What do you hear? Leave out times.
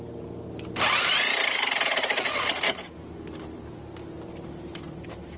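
Jigsaw cutting the edge of the lock opening in an RV door to enlarge it, in two bouts.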